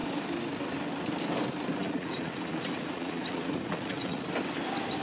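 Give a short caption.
Parked Keikyu electric train cars in a depot creaking, clattering and squeaking as they sway in earthquake shaking of Japanese seismic intensity 5-upper.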